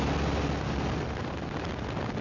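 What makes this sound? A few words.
aircraft engine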